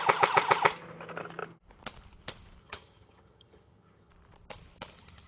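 Airsoft gun firing a fast full-auto burst of about nine shots in a second, followed by a few scattered single sharp snaps of airsoft shots.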